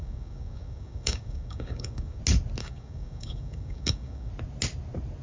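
Sharp metal clicks from a Victorinox Swiss Champ XXL multi-tool being handled, its stacked tools and springs ticking as it is turned in the hand. Four louder clicks stand out, about a second apart, among fainter ticks.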